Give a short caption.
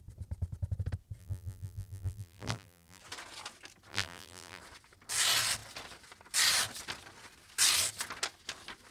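The abrasive on the guided arm of a Sy Tools S09 knife sharpener is stroked back and forth along a chef's knife edge in many short, repeated passes.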